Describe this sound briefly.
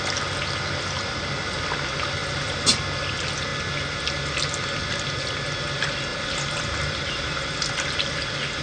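Water poured in a thin stream into a wok of snails, splashing and trickling over the shells with small scattered ticks.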